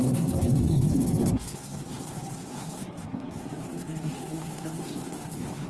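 Sandpaper rubbed quickly back and forth by hand along a steel sword blade, a steady scratchy scrubbing: 220-grit paper at first, then, from about one and a half seconds in, quieter strokes with finer 400-grit paper.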